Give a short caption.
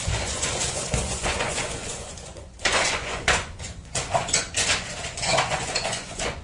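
Rustling and light clattering as parts are rummaged through in a kit box.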